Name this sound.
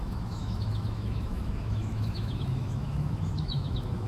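bird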